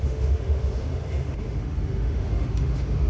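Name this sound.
tandoor skewers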